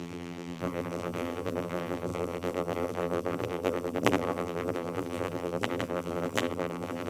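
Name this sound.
simmering pot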